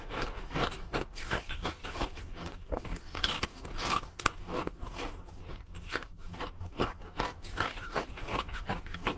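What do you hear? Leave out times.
Thin ice sheets being bitten and chewed right at a lapel microphone: a rapid, continuous run of sharp crunches and crackles.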